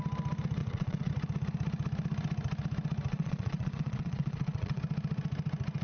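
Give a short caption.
Vespa Exclusive's ported two-stroke single-cylinder engine, fed by a PWK28 carburettor and breathing through a gutted stock exhaust, running steadily at idle with a fast, even popping beat.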